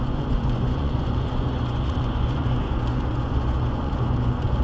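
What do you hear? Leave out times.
Car cruising at steady highway speed on a rain-wet road, heard from inside the cabin: an even low engine and road drone with tyre hiss.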